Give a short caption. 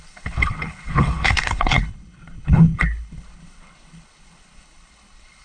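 Rustling, bumping and handling noise from a body-worn camera held against tall marsh grass. It is uneven.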